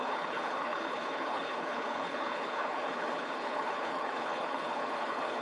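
Steady roar of air and engines inside an aircraft cockpit in flight, an even rushing noise with a faint high whine running through it.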